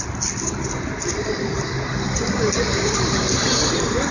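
Dry leaves and twigs crackling and rustling as a miniature schnauzer scrabbles through leaf litter and jumps up into an apple tree's branches, over a steady low hum.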